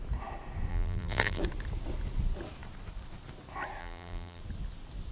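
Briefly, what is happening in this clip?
Low, unsteady wind rumble on the camera microphone, with a few sharp clicks and knocks from handling a caught fish and tackle in a kayak.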